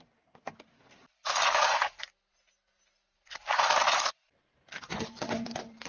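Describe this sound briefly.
A rapid series of short crushing and cracking sounds, each cut off abruptly, from assorted objects being crushed under a car tyre.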